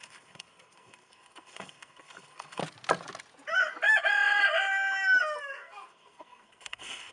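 A rooster crows once about halfway through, a stepped call about two seconds long that drops in pitch at the end. Before it come scattered rustles and knocks in the straw of the rabbit hutch.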